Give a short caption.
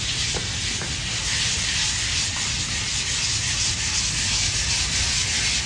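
Handheld griddle scrubber pad scrubbing back and forth over a wet steel griddle top, a steady scratchy rubbing. The pad is working lemon juice and water into the steel to lift old seasoning.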